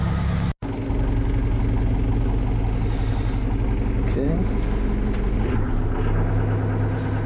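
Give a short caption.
Komatsu WB-150AWS backhoe's diesel engine running steadily.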